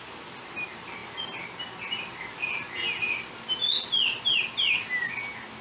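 Yellow oriole singing: a phrase of clear whistled notes starting about a second in, growing louder toward several downward-slurred whistles near the end, over a steady hiss.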